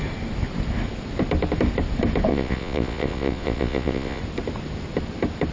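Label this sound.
kayak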